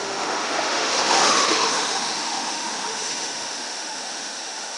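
A road vehicle passing by: its engine and tyre noise swells up, peaks about one and a half seconds in, then fades away.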